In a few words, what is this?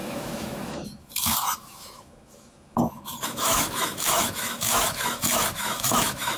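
knife chopping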